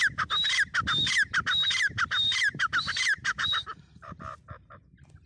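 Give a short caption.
Gray francolin calling.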